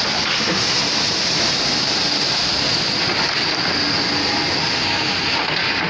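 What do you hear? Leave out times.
Plywood wide belt sanding machine running with a loud, steady mechanical noise that does not change.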